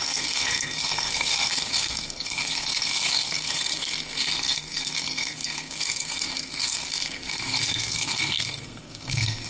Sound effects > Human sounds and actions
Stirring ice in water
Stirring thin icy shards in a glass of water
cubes, ice, liquid, shards, stirring